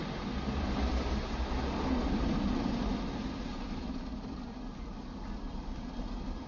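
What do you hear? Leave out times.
Car engine idling, heard from inside the cabin.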